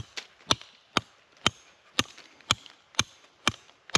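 A small, thin-bladed hatchet chopping into a hard persimmon log to rough out a mallet handle. It makes a sharp knock about twice a second, steady throughout.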